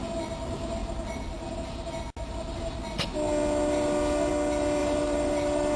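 Freight train rolling along the rails with a low rumble. About three seconds in there is a sharp click, and then the locomotive's air horn comes in with a steady, louder chord that holds.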